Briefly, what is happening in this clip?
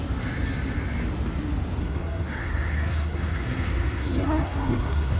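Crows cawing in several short runs of calls, over a steady low rumble of outdoor background noise.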